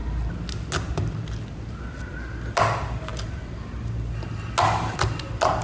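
White slime being stretched, folded and pressed by hand, giving sharp wet clicks and pops from trapped air, a few at first and several close together in the last couple of seconds, the loudest about two and a half and four and a half seconds in.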